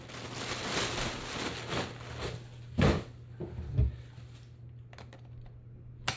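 Packaging crinkling and rustling for about three seconds as a camera is unwrapped, then a sharp knock, a dull thump and a few light clicks as the camera body is handled.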